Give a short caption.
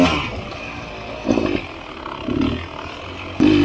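Beta Xtrainer two-stroke dirt bike engine worked in short bursts of throttle, the pitch rising and falling with each blip, with sharp knocks from the bike over rough ground.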